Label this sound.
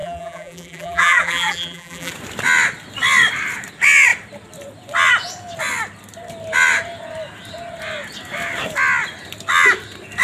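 crow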